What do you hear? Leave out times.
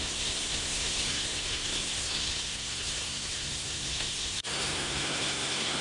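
Wagyu steaks sizzling on a gas grill's griddle plate, a steady loud hiss.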